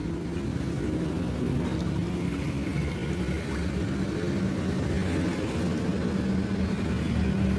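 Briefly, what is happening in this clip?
A motor vehicle engine running steadily, a continuous low hum with no breaks.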